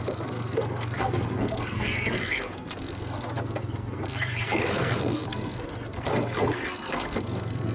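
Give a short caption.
Boat engine running with a steady low hum under wind and water noise; the hum drops out briefly a few times.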